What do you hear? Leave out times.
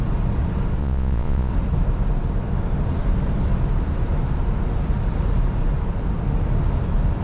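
Steady low drone inside the cab of a Volvo heavy goods truck cruising at motorway speed: engine and tyre noise on a rain-soaked road.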